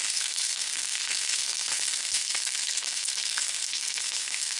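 Food frying on a hot flat-top griddle: a steady sizzle dotted with many sharp crackles and pops of spattering fat, starting suddenly at the outset.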